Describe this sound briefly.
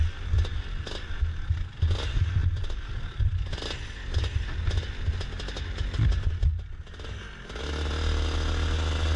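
Racing kart engine running, heard from an onboard camera on the kart as it pulls away and drives along, with heavy wind rumble on the microphone.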